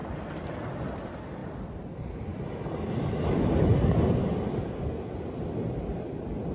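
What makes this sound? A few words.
ocean waves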